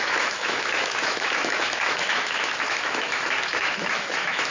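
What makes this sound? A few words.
audience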